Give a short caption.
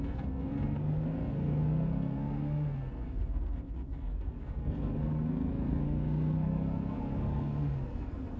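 1965 Porsche 912's air-cooled 1.6-litre flat-four engine heard from inside the cabin while driving.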